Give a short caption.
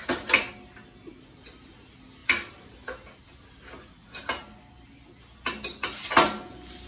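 Disc brake caliper being fitted over the brake rotor onto its bracket: irregular metal clicks and clanks as the caliper and its pads are handled and knocked into place, in several short clusters.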